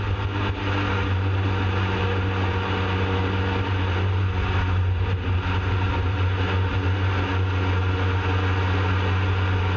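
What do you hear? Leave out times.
Jet boat's engine running steadily at speed, a strong low drone with a rushing hiss over it.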